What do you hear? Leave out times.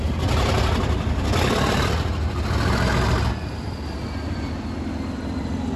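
Class 37 diesel locomotive's English Electric V12 engine starting up and building. It runs rough.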